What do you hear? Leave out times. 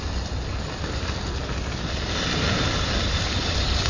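Bacon sizzling as it fries in a small pan on a wood-fired camp stove, a steady crackling hiss.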